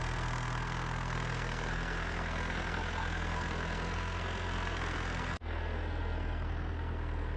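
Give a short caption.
Mahindra 575 DI tractor's four-cylinder diesel engine running steadily under load.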